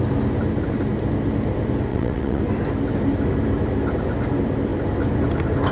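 Passenger train running, heard from inside the carriage: a steady low rumble of the wheels on the rails.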